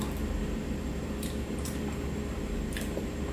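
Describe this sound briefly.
A few light clicks of ice shifting in a plastic cup of water as it is lifted and drunk from, over a steady low hum.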